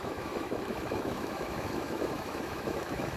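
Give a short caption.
Motorcycle engine running steadily while riding along a road, with wind and road noise.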